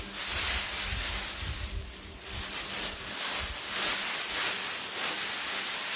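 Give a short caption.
Dry rice straw rustling as a cut rice sheaf is gathered and bound by hand, the rustle rising and falling in waves with each handful and tug.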